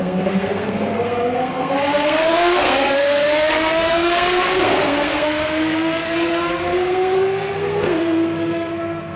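Race car engine accelerating through the gears: the pitch climbs steadily and drops with an upshift about two and a half seconds in, again about four and a half seconds in and again about seven and a half seconds in, then holds steady.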